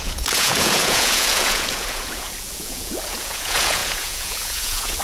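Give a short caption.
Scuba diver in full gear jumping from a boat into the sea.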